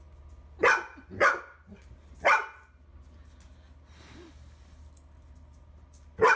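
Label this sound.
dog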